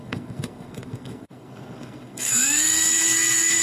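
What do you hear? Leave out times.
Light clicks of small plastic parts being handled and fitted together.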